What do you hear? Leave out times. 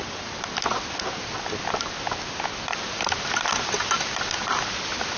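Irregular sharp clicks and crackles over a steady hiss.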